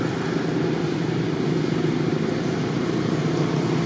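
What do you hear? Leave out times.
Low steady rumble of distant motor traffic, slowly growing louder.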